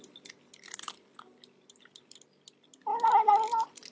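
A cat eating from a bowl, with small crunching chewing sounds. About three seconds in, it makes a short wavering mew, the talking it does while it eats.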